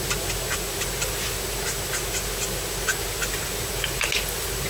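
Copic alcohol marker's felt nib flicking over paper in light strokes, making faint, irregular little ticks. A few sharper clicks come a little after four seconds.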